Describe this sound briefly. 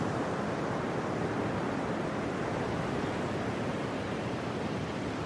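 Ocean surf.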